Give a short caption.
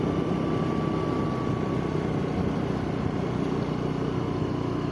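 Motorcycle engine running steadily on the move, its note drifting gently up and down with the throttle, over a rush of wind and road noise.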